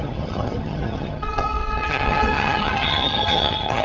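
A horn sounds one long steady note for about two and a half seconds, starting about one and a half seconds in, over the chatter of a crowd. A brief higher tone joins it near the end.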